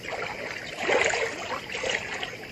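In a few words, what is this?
wading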